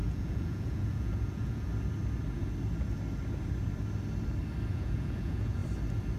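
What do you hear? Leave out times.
Cabin noise of a Boeing 737-800 on final approach: a steady rumble of engines and airflow with a faint whine from its CFM56 engines, which falls away a little before touchdown.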